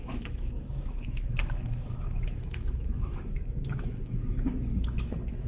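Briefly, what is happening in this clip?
Handling rustle from a phone carried while walking, over a steady low rumble, with scattered light clicks and clinks.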